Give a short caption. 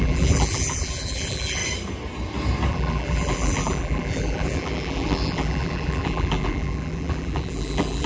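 GWR Class 802 bi-mode Intercity Express Train rolling past: its carriages and bogies running over the rails on a curve, with wheel and rail noise.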